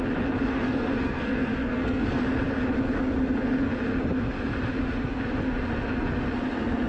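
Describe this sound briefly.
Electric unicycle riding on asphalt: wind rushing over the microphone, with the steady hum of the hub motor and tyre underneath.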